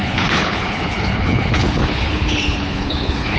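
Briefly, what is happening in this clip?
Onboard sound of an indoor rental kart at speed: a steady engine and road rumble, with a few sharp knocks and high tyre squeals as the karts slide through the corners.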